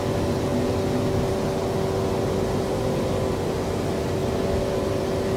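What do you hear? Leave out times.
A train standing at the station, its engine or onboard equipment humming steadily with a few held tones and no change in pitch.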